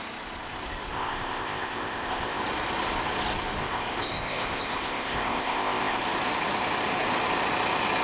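Heavy tractor unit's diesel engine running steadily, growing gradually louder.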